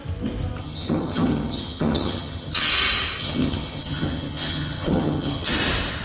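A man breathing hard in sharp, rushing exhalations as he hangs from a pull-up bar and starts strict pull-ups, heavy from a long weighted workout. The loudest breath comes about two and a half seconds in, with two more near the end.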